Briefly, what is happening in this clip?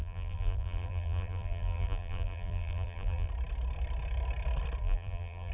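Wind buffeting and tyre rumble picked up by a camera mounted low on a moving bicycle: a steady, loud, low rumble with a hiss over it.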